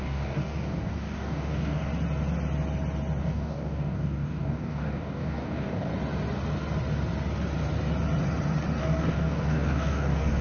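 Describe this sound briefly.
Sany SY60C tracked mini excavator running, its diesel engine note steady but shifting with load as the machine slews and works its boom.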